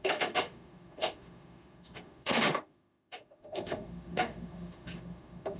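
Ratchet wrench clicking irregularly as a spark plug is unscrewed with a 21 mm magnetic spark plug socket on an extension. Scattered light ticks, with one louder knock about two seconds in.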